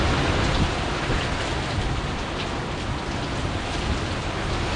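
Hurricane wind and rain: a steady rush of heavy wind-driven rain with gusting wind.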